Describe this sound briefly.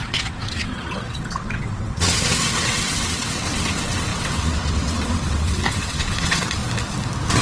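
Brine basted over goat meat on a hot charcoal grill, sizzling.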